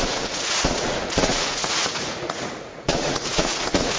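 Two Vuurwerkmania Unabomber cakes firing together: a fast, irregular string of shot launches and bangs over a dense crackling of bursting crackling stars. The shots thin out briefly about two and a half seconds in, then pick up again with strong bangs.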